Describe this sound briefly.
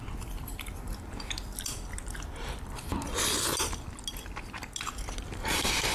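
Slurping of saucy udon noodles and chewing during a meal, in several noisy bursts.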